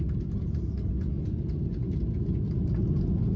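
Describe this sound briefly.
Steady low cabin rumble of a Boeing 777-200ER rolling out after touchdown with its spoilers up, as the jet decelerates on the runway.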